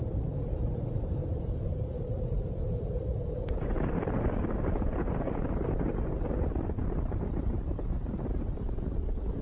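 Deep, continuous rumble of a nuclear explosion, growing rougher and louder about three and a half seconds in.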